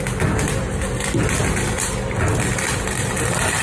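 Pot of chicken soup bubbling at the boil on a gas stove: a steady low rumble of the boil and burner with small pops and clicks, and one brief louder knock about a third of the way in.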